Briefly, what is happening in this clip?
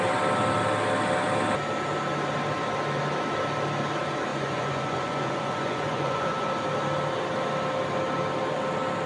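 Large industrial refrigeration compressors running in an ice plant's machine room: a loud, steady machine noise with several held hums at different pitches.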